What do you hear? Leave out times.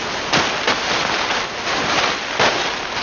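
Rustling movement against a faint hissy background.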